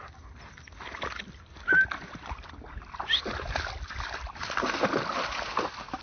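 A Rottweiler gives two short high whines, the first about one and a half seconds in, then splashes noisily as it runs through shallow water near the end.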